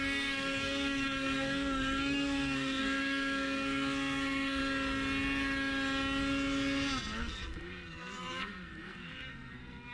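Polaris Axys SKS 146 snowmobile's two-stroke engine running at a steady high pitch under full throttle on a climb in deep snow. About seven seconds in the throttle comes off and the engine drops to a lower, wavering speed with short blips as the sled crests the top.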